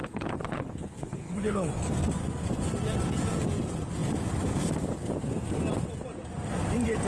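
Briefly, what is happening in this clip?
Wind buffeting the phone's microphone inside a moving car, over road noise and indistinct voices.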